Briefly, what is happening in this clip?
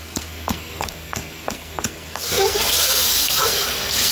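Chicken and onions sizzling as they fry in an aluminium karahi, with a metal spatula scraping the pan as it is stirred.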